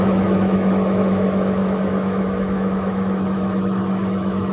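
Electric fill pump running with a steady, loud hum, pumping water from the storage tanks through a cam lock hose into a boom sprayer's tank.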